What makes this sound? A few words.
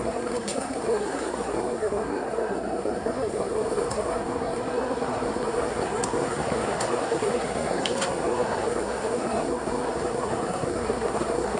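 furnace burner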